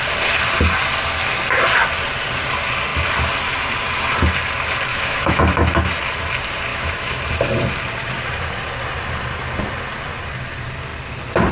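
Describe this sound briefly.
Chicken, peppers and onions in egg white sizzling in a dark pan while a spatula stirs them; the sizzle slowly dies down.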